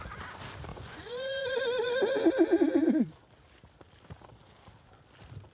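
A horse whinnying once for about two seconds, a high quavering call that drops sharply in pitch at the end.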